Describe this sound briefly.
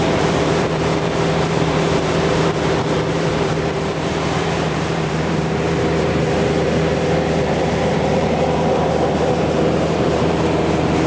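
Cessna 177B Cardinal's four-cylinder Lycoming engine and propeller droning steadily, heard inside the cabin with a rush of wind.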